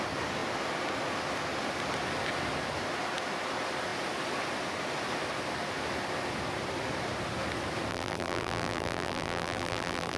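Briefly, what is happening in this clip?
Heavy downpour heard from inside a moving Hino Selega HD coach: rain on the bus and wet-road spray make a dense, steady rushing hiss with no break.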